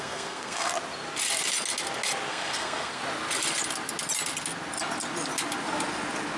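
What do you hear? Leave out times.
Food-stall clatter: a steel spoon and plates clinking in scattered bursts over a steady hum of street noise.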